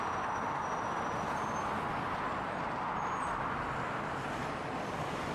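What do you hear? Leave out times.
Traffic on a dual carriageway going past, the tyre and engine noise swelling as each vehicle passes.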